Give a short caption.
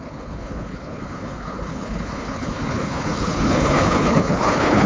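Irish Rail 29000 class diesel multiple unit passing through a station without stopping.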